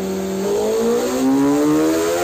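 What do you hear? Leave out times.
Kawasaki ZX-25R's inline-four engine, tuned, loud on a dyno pull in fifth gear.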